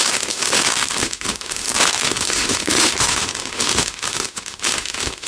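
Clear plastic packaging crinkling and rustling as hands handle a sleeve of small diamond painting rhinestone and bead packets, with many small, irregular crackles.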